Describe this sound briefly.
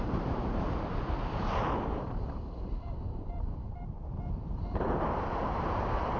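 Wind buffeting the microphone of a camera carried by a paraglider in flight. It is a loud, steady rush that swells and eases in gusts.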